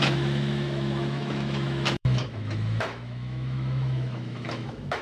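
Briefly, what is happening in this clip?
Volvo EW55B wheeled excavator's diesel engine running steadily.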